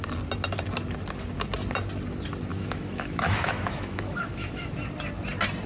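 Metal spoon clinking against a small bowl as sauce is spooned out: a scattered series of sharp clinks, with a short scrape about three and a half seconds in.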